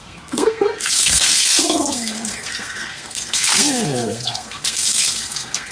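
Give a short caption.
Water from a hose spraying and splashing onto a pig in several spurts, with a pig's grunts and falling squeals between and over them.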